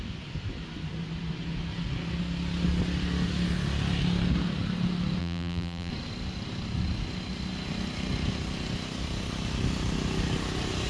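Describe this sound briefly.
Motor vehicle engines running low and steady, swelling and fading several times as traffic passes.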